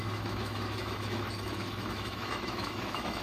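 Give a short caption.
Metal lathe running steadily, its spindle and gear train turning the chuck.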